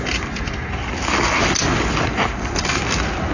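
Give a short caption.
Metal tent poles for a Kovea Nest W tent clinking and rattling as they are sorted, snapped together and fed through the tent fabric, giving irregular sharp clicks, with scattered clusters of louder clatter.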